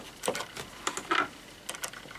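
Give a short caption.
Metal clicks and clunks from a reloading press and a home-made collet crimping die being worked by hand: the press ram comes down out of the die and the steel crimping bushing is handled. The sharp knocks are scattered.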